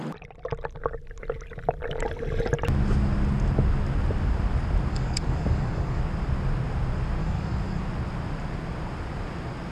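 Steady rushing and gurgling of river water around a kayak running through a shallow riffle, with a strong low rumble. A few light clicks and taps come about half a second in, before the water noise rises about two and a half seconds in.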